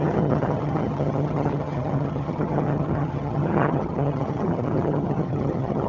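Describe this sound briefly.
Motorcycle engine running at a steady cruising pace, with road and wind noise.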